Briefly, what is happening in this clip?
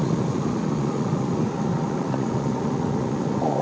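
Steady machine drone: a constant hum of several tones over a noisy rush.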